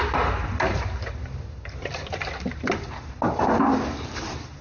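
Handling noises as a container of denatured alcohol and a cleaning rag are picked up and readied to wipe a motorcycle wheel rim. There are a few sharp clicks and knocks, with a louder cluster of clatter about three and a half seconds in, over a low steady hum.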